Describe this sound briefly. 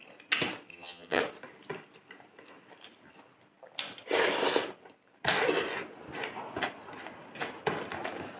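Eating sounds: wet chewing and lip smacking of rice and fish curry eaten by hand, as many short, irregular smacks and clicks, with fingers mixing and scraping rice on a paper plate.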